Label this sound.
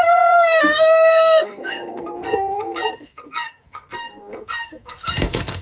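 chicken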